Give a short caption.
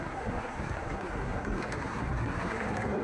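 Wind buffeting an action camera's microphone while cycling at speed.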